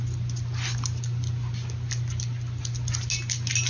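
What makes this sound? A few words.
dog tags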